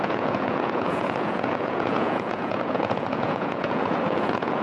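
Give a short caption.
Aerial fireworks shells bursting in a dense, continuous barrage, many bangs and crackles overlapping with no pause between them.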